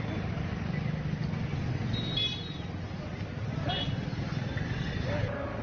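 Street noise of people's voices and road traffic, with a short, loud horn toot about two seconds in.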